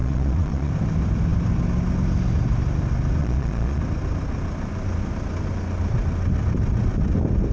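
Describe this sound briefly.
VW T6 camper van's engine running as the van rolls down a steep descent, with wind rumbling on the microphone.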